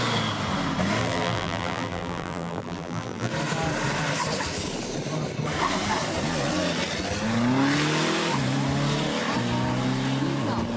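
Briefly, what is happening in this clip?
Diesel pickup truck engines revving hard and accelerating down a drag strip.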